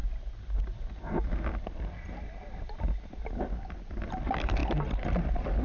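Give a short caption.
Underwater camera audio: a steady low rumble of water moving around the camera, with scattered muffled knocks and clicks.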